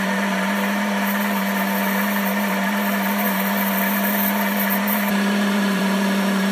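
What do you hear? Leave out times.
Boxford lathe running with a steady hum while its tool turns a brass bar down to 10 mm diameter.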